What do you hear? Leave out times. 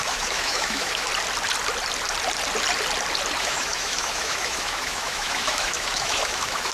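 Small river flowing: a steady rush of water with fine trickling and splashing.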